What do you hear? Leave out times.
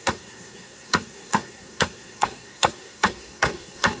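Hammering on bamboo poles while assembling a bamboo frame.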